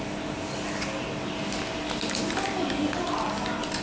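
Light, scattered clicks and crinkles of fingers handling a tablet's opened circuit board, casing and foil tape, over a steady faint hum.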